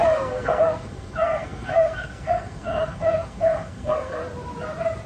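A rabbit-hunting hound barking in a steady run of short, high yips, about two a second. A few calls are drawn out and fall in pitch.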